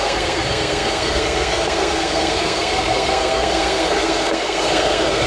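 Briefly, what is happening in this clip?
SilverCrest robot vacuum cleaner starting up in automatic mode and running: its motor and brushes give a steady rushing noise, with a few sharp clicks along the way.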